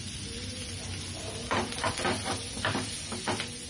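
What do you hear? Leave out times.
Butter sizzling in a flat pan as halved pav buns are pressed into it to toast.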